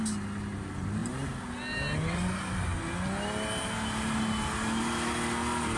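Unimog 404 S trial truck's engine pulling under load up a steep dirt slope. Its revs sag about a second in, rise over the next couple of seconds, then hold steady at a higher pitch.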